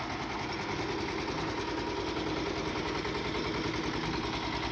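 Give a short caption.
A concrete mixer's engine running steadily with a rapid, even pulse.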